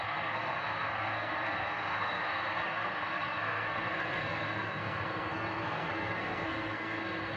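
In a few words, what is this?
jet engine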